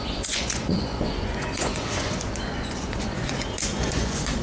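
Scattered small clicks and crinkles of micropore surgical tape and paper being handled and wrapped around a packet of fenugreek seeds.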